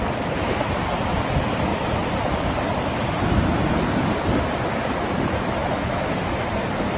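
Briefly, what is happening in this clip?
Ocean surf breaking and washing up the beach, a steady rush of water, with some wind rumbling on the microphone.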